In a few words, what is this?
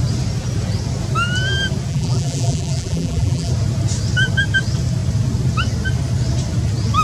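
animal call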